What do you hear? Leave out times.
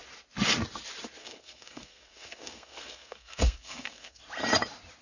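Hand digging and clearing in a dirt pit: irregular sharp knocks and dull thuds of a digging tool striking earth, with scraping and the rustle of sticks and soil between strikes.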